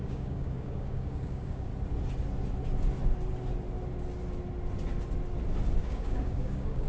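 Scania L94UB single-deck bus heard from inside the passenger saloon while driving: the five-cylinder Scania diesel running with a steady low drone. A steady whine joins about three seconds in and fades near the end, with a few light rattles and knocks from the body.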